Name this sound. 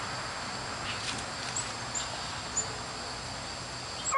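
dog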